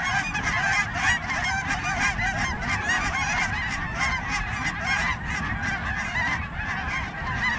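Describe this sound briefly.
A large flock of snow geese calling overhead: a dense, continuous chorus of many overlapping honks.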